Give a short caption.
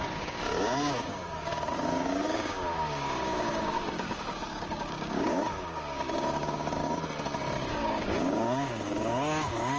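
Motocross bike engine revving up and down again and again as it is ridden, a dozen or so rises and falls in pitch.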